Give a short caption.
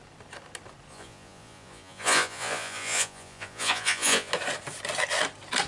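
Cardboard box and packaging being handled as a diecast model truck is taken out: a scatter of light clicks, taps and rustles.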